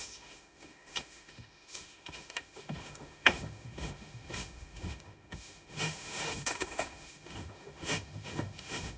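Irregular rustling and soft crackling of pan-roasted green tea leaves being rolled and rubbed by cotton-gloved hands on a cotton cloth over a bamboo basket, the rolling step that bruises the leaves. One sharp click stands out about three and a half seconds in.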